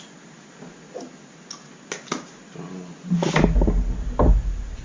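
Scattered clicks and knocks of metal parts and tools being handled on a workbench, then a louder clatter with a low thud about three seconds in as the hydraulic pump housing in the bench vise is handled.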